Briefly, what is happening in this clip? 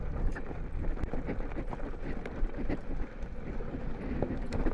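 An electric beach cruiser's tyres rolling over loose rocks and gravel: continuous crunching with many small knocks and rattles from the bike as it goes over the bumps.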